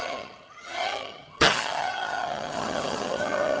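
A handheld confetti cannon going off with a single sharp bang about one and a half seconds in, followed by a crowd cheering.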